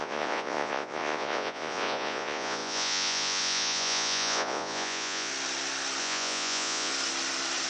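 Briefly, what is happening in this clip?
A boat's engine running steadily under way, with wind buffeting the microphone and water rushing past the hull.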